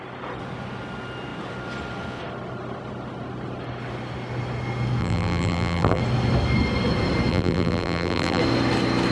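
A Toyohashi Railway T1000 low-floor tram moves close alongside the stop. A steady electric hum and rumble grow louder about halfway through, and a stack of steady motor tones comes in near the end as it passes close by.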